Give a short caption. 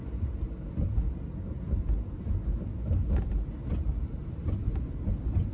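Car driving on a wet road, heard from inside.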